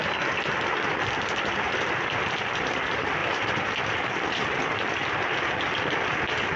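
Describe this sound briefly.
Heavy rain falling on water and wet ground: a steady hiss dotted with the clicks of individual drops.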